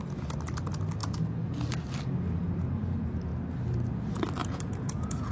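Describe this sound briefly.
Fingers typing on a laptop keyboard.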